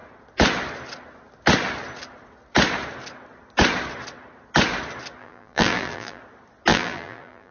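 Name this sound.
rifle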